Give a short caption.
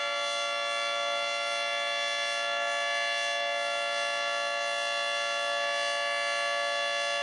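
Federal Signal 3T22 three-tone outdoor warning siren finishing its wind-up.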